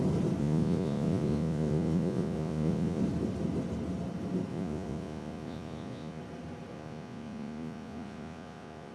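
Train running along the track, heard from inside the driver's cab: a steady rumble with a humming drone that grows gradually quieter as the train slows.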